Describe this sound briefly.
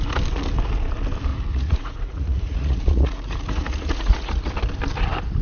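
Wind buffeting a helmet-mounted action camera's microphone as a Mondraker mountain bike rides downhill on a dry dirt trail, with tyre noise and the bike rattling and knocking over bumps.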